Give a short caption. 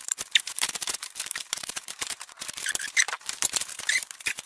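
Hand ratchet clicking rapidly as a bolt is run out.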